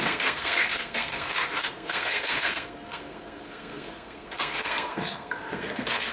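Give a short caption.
A knife sawing through a burrito in aluminium foil, the blade scraping and the foil crinkling in quick repeated strokes. The strokes come in two spells.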